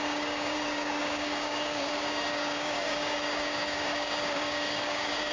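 A car's in-cabin sound played back at ten times speed while the car waits at an intersection, turned into a steady whirring hiss with a constant tone running through it.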